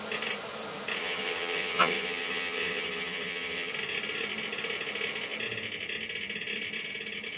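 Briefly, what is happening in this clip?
An HDD activity clicker playing through a small PC speaker gives a rapid, irregular stream of ratchet-like clicks. The clicks follow disk access while the PC loads Windows 95 from SD card storage, standing in for the seek noise of a hard drive.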